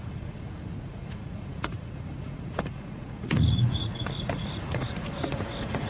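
A low hum with two sharp clicks. About halfway through it gives way to insects chirping at night in a high, evenly pulsing trill, with scattered light clicks.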